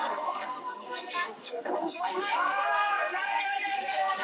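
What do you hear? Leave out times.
Indistinct chatter of people talking in a bowling hall.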